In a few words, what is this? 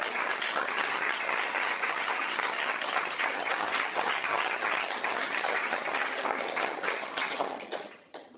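audience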